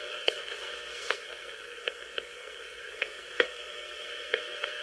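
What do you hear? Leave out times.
Realistic Timekube shortwave radio receiving the WWV time signal: a steady audio tone over static hiss.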